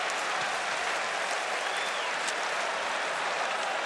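Large football stadium crowd, a steady, dense wash of crowd noise with clapping.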